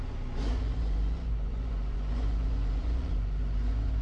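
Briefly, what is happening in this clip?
Dodge Ram's 6.7 Cummins inline-six turbodiesel running at low speed while the truck creeps onto the trailer ramps. Its note rises and falls several times with the throttle, with a few sharp knocks along the way.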